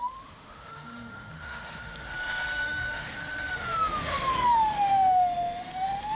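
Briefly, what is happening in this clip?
Warning siren on a rally course vehicle, a pickup with a roof light bar, wailing slowly up and down.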